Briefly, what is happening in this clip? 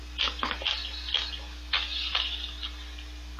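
Eating red-bean shaved ice with a spoon: scattered faint clicks and scrapes of the spoon in the cup, and soft chewing and mouth smacks.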